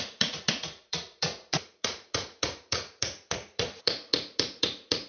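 Claw hammer striking a nail punch to set finishing nails into tongue-and-groove pine floorboards: a steady run of about two dozen sharp taps, roughly four a second, that stops just before the end.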